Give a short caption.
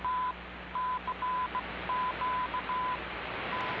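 Morse code beeps, a single mid-pitched tone keyed in dots and dashes as the station's CTDX call, received on a Racal RA-17 valve shortwave receiver. The signal is weak and sits under steady shortwave static hiss with a low hum.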